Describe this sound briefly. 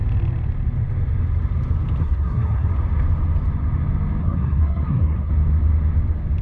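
BMW 530d's straight-six turbodiesel engine working hard on a fast lap, heard from inside the cabin over road and wind noise. Its note holds steady for stretches and shifts in pitch several times.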